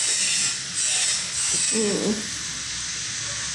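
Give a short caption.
Eating sounds as rice is mixed by hand on a metal plate and chewed.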